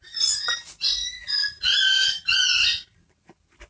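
Pen writing on notebook paper: a run of short scratchy strokes, some with a thin squeak, stopping about three seconds in.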